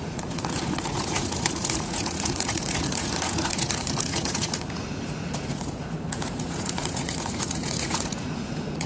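Cardstock flower petals rustling and crinkling as a stylus presses and curls them against a sheet of paper, in stretches broken by short pauses.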